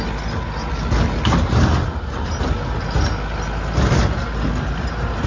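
T-40AM tractor's air-cooled diesel engine running hard under load as the tractor climbs a grassy slope, black smoke pouring from its exhaust.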